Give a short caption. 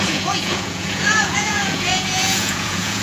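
LG direct-drive front-loading washing machine running in its spin cycle.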